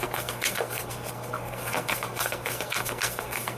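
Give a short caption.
A deck of Moonology oracle cards being shuffled by hand: runs of quick card snaps and slaps, in several bursts with brief pauses between them.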